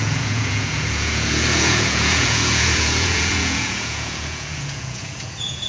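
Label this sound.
motor vehicle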